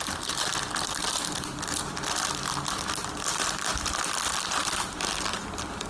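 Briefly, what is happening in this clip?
Plastic instant-noodle packets crinkling as they are torn open and handled by hand, a dense run of sharp crackles.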